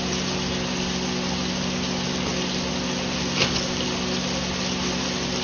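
Steady background hiss with a low hum, and a single small click about three and a half seconds in.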